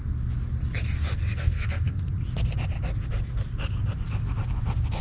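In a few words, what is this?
dog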